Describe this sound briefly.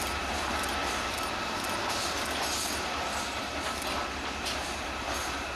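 Two Class 68 diesel-electric locomotives, each with a Caterpillar V16 engine, running as they haul a container freight train past: a steady engine hum with a steady high whine over it, and wheels clicking on the rails.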